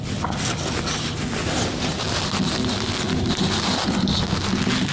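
Jacket fabric rustling and crinkling as it rubs over the camera's microphone, with scattered handling clicks. A low steady hum comes in near the end.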